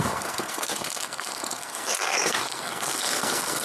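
A laptop burning after a high-current short from batteries in series set it on fire: sharp crackles and pops throughout, with two short bursts of hissing about one and a half and two and a half seconds in.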